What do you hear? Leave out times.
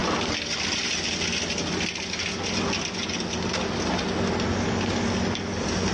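Demolition excavators breaking up a reinforced-concrete building: a continuous crackle and clatter of crushed concrete and falling rubble over the steady drone of the Liebherr 954 long-front excavator's six-cylinder diesel engine.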